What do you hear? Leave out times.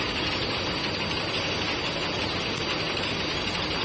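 Automatic vacuum lug-lid capping machine and its jar conveyor running, a continuous even mechanical clatter broken by a few sharp clicks.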